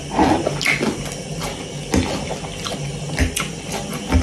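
Close-up wet mouth sounds of someone chewing kimchi, with a handful of short smacks and clicks.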